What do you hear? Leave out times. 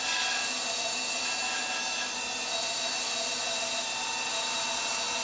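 Laguna 14|12 bandsaw running with a steady hum and whine, its blade cutting into a dovetail pin board in short passes to clear the waste.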